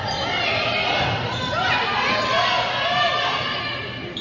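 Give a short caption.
Volleyball being hit during a rally in a gymnasium: a handful of sharp thumps of the ball.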